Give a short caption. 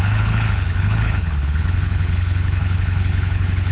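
Diesel pickup engine running hard under load as a truck pulls a stuck pickup on a tow strap.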